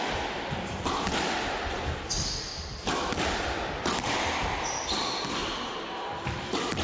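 Squash rally: the ball cracks off rackets and the walls every second or two, echoing in the enclosed court, with short high squeaks from shoes on the wooden floor between shots.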